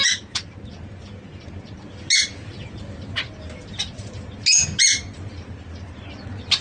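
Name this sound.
finch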